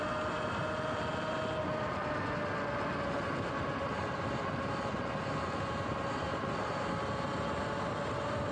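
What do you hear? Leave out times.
Sur-Ron X electric dirt bike pulling away from a stop.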